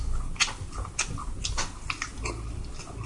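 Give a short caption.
Biting into and chewing a toasted tuna melt sandwich with lettuce, close to the microphone: a run of short, crisp crunching crackles.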